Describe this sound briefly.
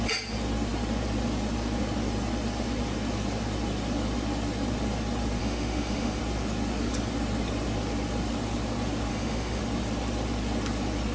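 A steady background hum, with a couple of single sharp clicks of a knife against a plate as ripe plantains are sliced.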